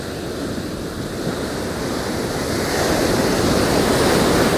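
Heavy ocean surf breaking and washing up the beach. It builds louder through the first half and peaks in the second half as a wave comes in.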